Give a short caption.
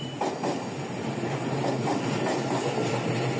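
Taiwan Railway EMU800 electric multiple unit running in alongside the platform.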